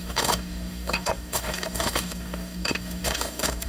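A plastic zip bag rustling as handfuls of potassium nitrate powder are scooped out and dropped into a glass beaker: a scatter of short soft rustles and light taps.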